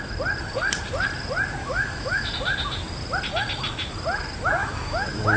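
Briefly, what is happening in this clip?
A chorus of animal calls.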